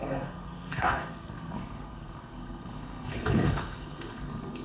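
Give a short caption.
Kitchen knife knocking on a wooden chopping board while cutting meat: a light knock.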